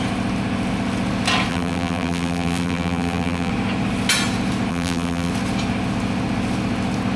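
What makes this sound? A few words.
air tool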